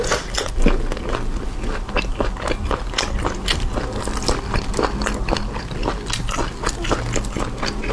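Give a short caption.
Close-miked chewing and biting as sea snails in chili oil are eaten, with many small irregular clicks and crunches throughout.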